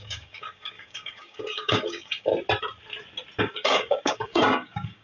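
Mackerel tuna frying in hot oil in a lidded wok: irregular sharp pops and crackles of the oil spitting, the loudest two about three and a half and four seconds in.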